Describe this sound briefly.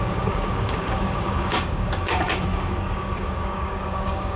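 A steady mechanical hum made of several fixed tones over a low rumble.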